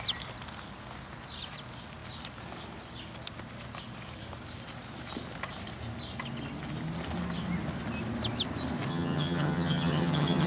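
A flock of young domestic ducklings peeping: scattered short, high calls. In the second half a low steady drone grows louder underneath them.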